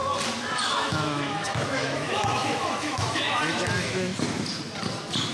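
Voices of players and onlookers calling out during a basketball game, broken by several sharp thuds of the ball bouncing.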